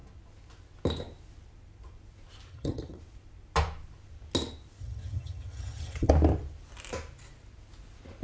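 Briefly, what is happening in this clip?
Irregular light clicks, taps and clinks of desoldering work on a motherboard: a soldering iron and hand tools against the circuit board, and small pulled capacitors being handled.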